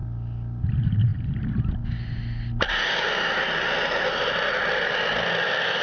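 Underwater pressure-washer jet firing from a wand nozzle at an intake screen: a loud, steady hiss that starts abruptly about three seconds in. Before it, a low steady hum.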